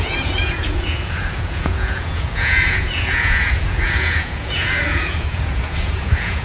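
A crow cawing: a run of four harsh caws in quick succession, starting a little over two seconds in, with a few faint high bird chirps at the start and a steady low rumble underneath.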